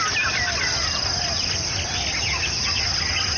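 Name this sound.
birds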